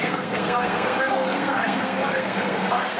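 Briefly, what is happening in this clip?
Several hobby stock race cars running laps on a dirt oval, their engines swelling and fading as the field comes around, mixed with steady chatter from spectators close by.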